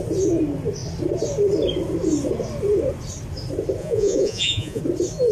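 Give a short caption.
Fantail pigeons cooing over and over in low, wavering calls, with short high chirps from other birds above them.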